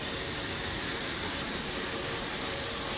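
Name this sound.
grain auger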